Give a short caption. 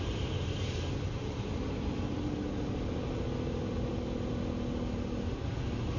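Semi-truck running at highway speed, heard inside the cab: a steady engine and road rumble with a few held hum tones.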